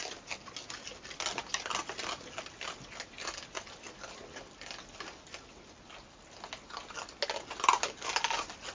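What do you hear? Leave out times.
Several raccoons crunching dry food pellets.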